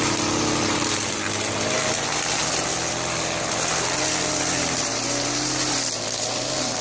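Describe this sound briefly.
String trimmer cutting through overgrown groundcover and grit along a path's timber edging.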